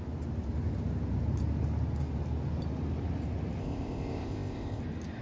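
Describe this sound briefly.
Street traffic: cars passing along a seaside road, heard from the sidewalk as a steady low rumble.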